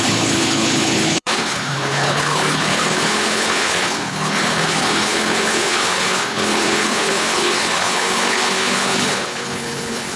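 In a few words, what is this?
motorcycle engine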